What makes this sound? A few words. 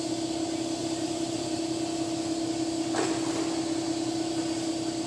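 spray gun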